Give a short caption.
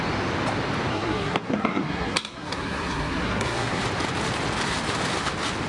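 A steady rushing noise.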